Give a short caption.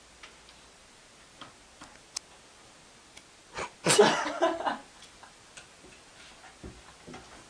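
A cat moving about on a wooden wall unit.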